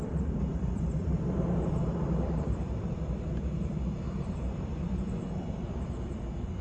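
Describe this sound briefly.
Distant jet airliner engines rumbling as the aircraft pass on approach, a steady low rumble that slowly fades.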